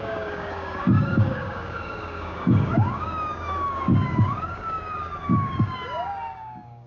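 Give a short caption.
Several emergency-vehicle sirens wailing over one another, rising and falling.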